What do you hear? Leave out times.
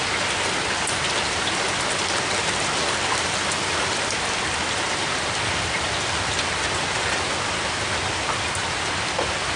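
Heavy rain falling steadily in a summer downpour, a dense even hiss of rain with a few sharper drop ticks here and there.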